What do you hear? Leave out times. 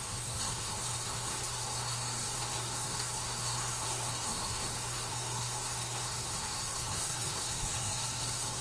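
Bathroom tap running steadily into a sink, the stream splashing over small glass pipes being rubbed clean in gloved hands.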